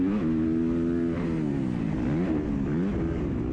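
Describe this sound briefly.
Dirt bike engine heard from the bike itself at racing pace, its pitch rising and falling over and over as the rider opens and closes the throttle through the track's turns and straights.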